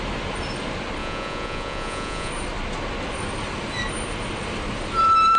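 Steady running noise of a bus idling in the terminus. About five seconds in comes a short, loud, high-pitched beep lasting about half a second.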